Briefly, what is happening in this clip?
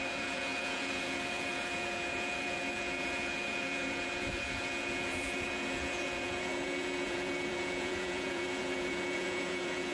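Wet/dry shop vacuum, used as dust extraction for a dustless drywall sander, running with a steady whine.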